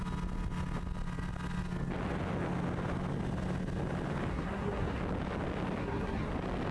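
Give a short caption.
Snowmobile engine running at a steady pitch during the ride, with wind rushing over the microphone.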